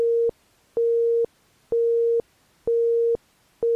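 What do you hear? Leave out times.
Isochronic tone.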